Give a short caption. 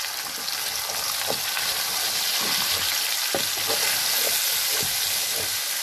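Cow's feet and onions frying in hot oil in an aluminium pot: a steady sizzle, stirred with a wooden spoon.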